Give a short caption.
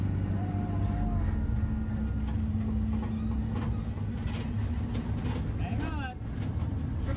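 Steady low running rumble of the High Park park train's engine and open passenger cars as the train moves along, with scattered clicks and rattles.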